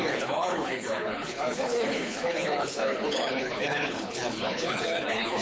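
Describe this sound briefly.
Many people talking at once in small table groups, a steady hubbub of overlapping conversations in a large function room.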